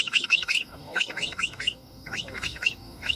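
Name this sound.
caiman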